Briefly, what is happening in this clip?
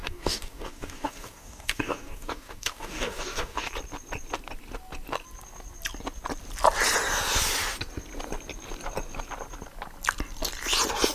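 Close-up eating sounds: fingers squelching and mixing rice with chicken gizzard curry gravy, and chewing with lip smacks, in many small clicks, with a couple of louder scooping rustles.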